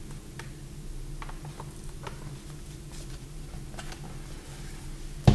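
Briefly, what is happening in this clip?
Sketchbook pages being turned and handled: soft paper rustles and small clicks over a steady low hum.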